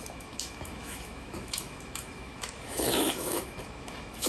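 Balut eggshells being cracked and picked off with the fingers in scattered small ticks, then a slurp about three seconds in as the broth is sipped from the opened egg.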